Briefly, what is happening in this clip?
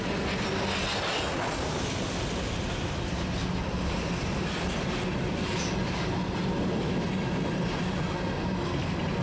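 Freight train of covered hopper cars rolling past close by: a steady, loud noise of steel wheels on rail with a low hum underneath.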